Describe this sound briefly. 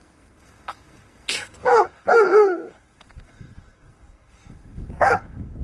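Dog barking in play.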